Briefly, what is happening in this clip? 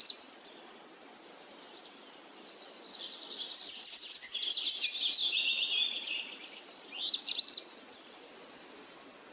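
Wild birds singing, a busy run of quick rising and falling whistled phrases and trills in bursts with short pauses, over a faint background hiss.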